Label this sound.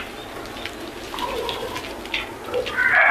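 rooster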